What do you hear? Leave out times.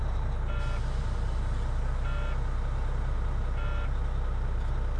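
Volvo D13 inline-six diesel idling, heard from inside the truck's cab.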